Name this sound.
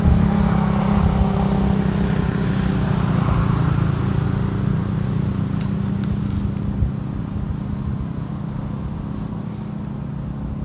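vehicle engine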